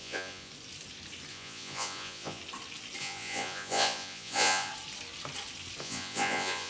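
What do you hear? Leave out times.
A spoon stirring idli batter in a bowl.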